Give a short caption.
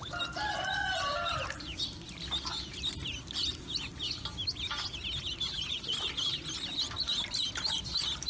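A brood of ducklings peeping continuously, a dense chatter of short high peeps.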